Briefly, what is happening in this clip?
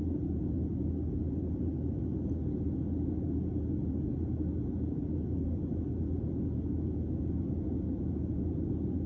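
Cabin noise inside a Boeing 737 airliner in flight: the steady low rumble of the jet engines and the air rushing past the fuselage, unchanging throughout.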